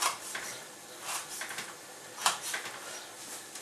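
Kitchen knife slicing sun-dried tomatoes, its blade knocking on a plastic cutting board: a few soft, irregular taps, the sharpest about two and a half seconds in.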